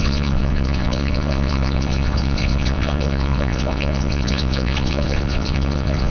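Water trickling and dripping steadily into a koi pond, with many small drips and splashes.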